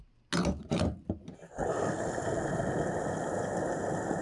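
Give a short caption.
Small mechanism: a few sharp clicks.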